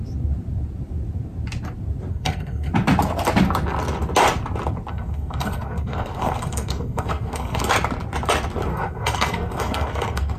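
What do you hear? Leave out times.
Hands handling electrical wiring parts: a run of small clicks and rustles as wire ends are twisted together and plastic fuse-holder and connector pieces are handled.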